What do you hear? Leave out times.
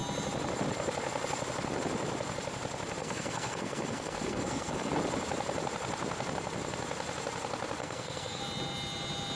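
CH-47 Chinook tandem-rotor helicopter hovering.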